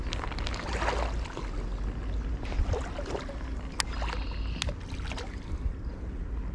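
Creek water sloshing and swishing around a wading angler, over a steady low wind rumble on the microphone, with a few sharp clicks about halfway through.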